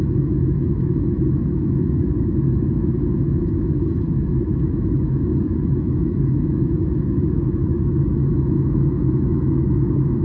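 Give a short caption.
Boeing 737-800 cabin noise in flight: a steady low rumble of the engines and the airflow, with a constant low hum.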